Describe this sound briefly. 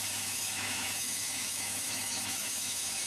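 Milling machine cutting a slot with a four-flute end mill, under the steady hiss of a light compressed-air jet blowing the chips out of the cut.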